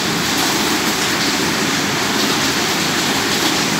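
Steady, even background hiss of room noise, without distinct knocks or clinks.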